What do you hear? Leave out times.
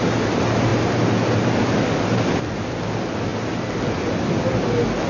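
Rushing floodwater of a river in spate: a loud, steady rush of fast-flowing water.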